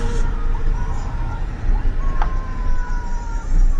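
Loud low rumble of road and wind noise from a moving vehicle, with a faint thin tone sliding slowly downward in the second half.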